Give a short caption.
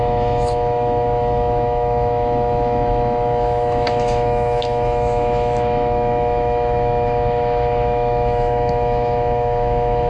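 Steady electrical hum made of several fixed tones over a low buzz, never changing in pitch or level.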